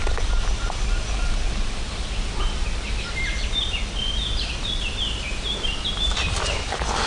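A small bird singing: a run of short, high whistled notes stepping up and down, starting about two and a half seconds in and lasting some four seconds, over a low steady rumble and a few faint handling clicks.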